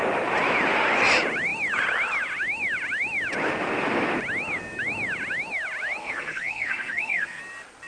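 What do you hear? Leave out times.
Wind rushing over the microphone in flight.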